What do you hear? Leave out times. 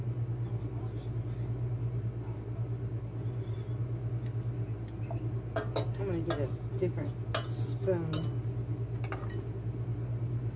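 Metal utensils clinking and knocking against a stainless steel saucepan and dishes in scattered sharp strikes, over a steady low hum.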